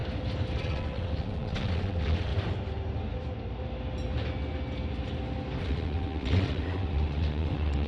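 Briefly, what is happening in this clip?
Cabin noise inside a moving service bus: the engine and drivetrain run with a low rumble and a steady hum, while the body and fittings rattle and knock.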